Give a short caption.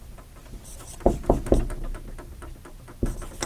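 Dry-erase marker writing on a whiteboard: irregular taps as the tip meets the board and short scratchy strokes between them.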